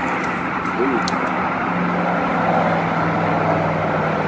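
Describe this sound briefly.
A steady low motor-like hum.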